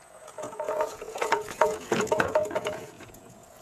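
A rapid, irregular flurry of knocks and clatter on a wooden boat, each knock ringing briefly, lasting about two seconds before it dies away.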